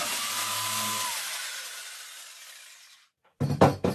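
Jigsaw switched off just after finishing a cut through thick softwood, its motor and blade running down and fading over about three seconds. Near the end, a quick cluster of sharp wooden knocks, the loudest sound here, as the cut blocks are handled on the workbench.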